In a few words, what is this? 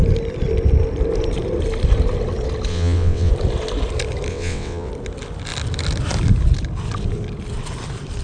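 wind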